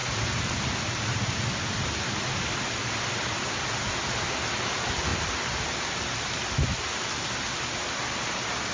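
Heavy downpour of rain, a steady hiss of rain pouring down and splashing on pavement and cars. A single brief low thump about six seconds in.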